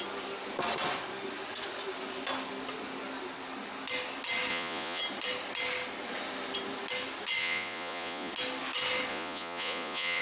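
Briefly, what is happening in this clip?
Hammer blows on the valve spring retainers of a VW AWP cylinder head, knocking the springs free without a spring compressor.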